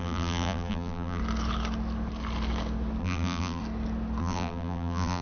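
Crispy breaded onion rings being bitten and chewed close to the microphone, a crunch about once a second, over a steady low hum.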